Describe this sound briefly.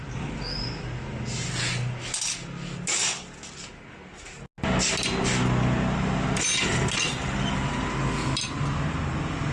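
Small steel diesel injection-pump parts clinking against a stainless-steel bowl and against each other as they are set down and handled: a series of sharp, irregularly spaced metallic clinks over a low steady hum.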